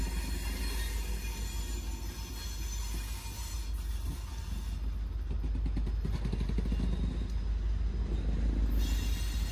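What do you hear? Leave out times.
Passenger cars of a train rolling past close by: a steady rumble of wheels on rail.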